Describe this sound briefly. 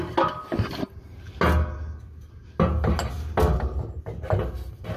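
Driveshaft and U-joint being worked loose and handled under a car: irregular clunks, knocks and scraping of metal parts.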